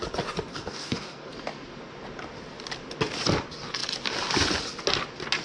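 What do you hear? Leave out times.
A brake parts kit being unpacked by hand: packaging crinkling and rustling.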